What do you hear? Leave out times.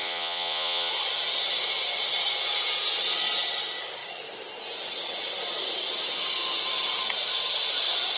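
Steady high-pitched insect chorus of the tropical forest.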